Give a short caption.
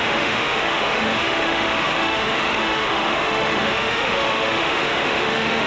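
RC model plane's motor and propeller running hard, heard from a camera mounted on the plane: a loud, steady drone mixed with rushing air, its pitch shifting slightly now and then as the throttle changes.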